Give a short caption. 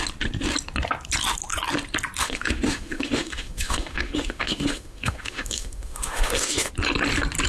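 Chewing and biting of crispy grilled daechang (beef large intestine), with many sharp, irregular crunches.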